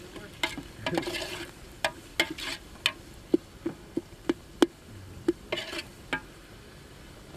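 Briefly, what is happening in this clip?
Small brushwood fire crackling under a steel cooking pot.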